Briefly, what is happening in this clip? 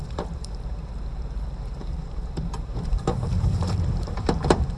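Electrofishing boat's motor running with a steady low drone, broken by a few sharp knocks.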